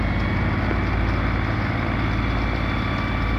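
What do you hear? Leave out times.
Police airboat's engine and large caged propeller running steadily as it pushes through thin lake ice.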